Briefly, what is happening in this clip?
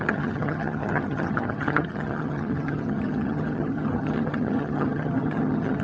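Steady outdoor background rumble.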